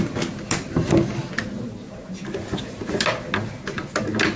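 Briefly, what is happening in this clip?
Bolt action of a Snow Wolf Kar 98k spring airsoft replica worked by hand: a scatter of sharp metal clicks and clacks in several small clusters, with handling noise between them.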